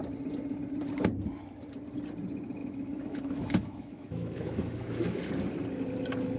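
Boat motor running steadily, its tone changing about four seconds in, with two sharp knocks near the start and the middle.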